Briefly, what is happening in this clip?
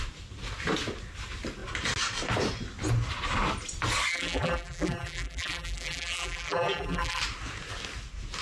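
Snowmobile rear suspension skid being worked out of its track by hand: irregular clunks and knocks of the metal frame.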